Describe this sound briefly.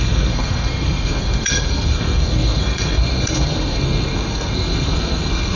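Steady dripping of rain and sleet on wet ground, with a few sharp clinks of a metal spoon against a glass bowl.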